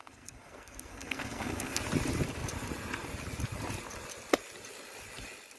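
Rushing wind and tyre noise from a mountain bike coasting down a dirt trail, with small scattered knocks from the bumps. It swells in the middle and fades near the end. A sharp click comes about four seconds in.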